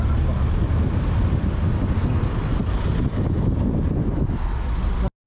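Wind buffeting the microphone over a steady low rumble from a moving vehicle. The sound cuts out abruptly for a moment near the end.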